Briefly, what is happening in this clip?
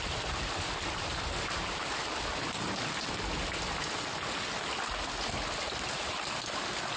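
Steady light rain falling and splashing on pavement and puddles.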